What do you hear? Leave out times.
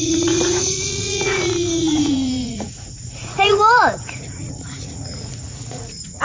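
Crickets chirping as a steady high trill throughout.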